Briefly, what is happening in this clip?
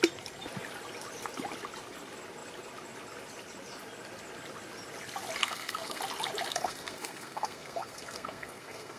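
Shallow stream water trickling steadily.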